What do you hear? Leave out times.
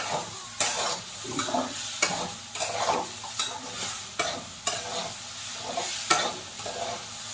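Spatula stirring and scraping mung dal in a kadhai over a gas flame while the dal roasts.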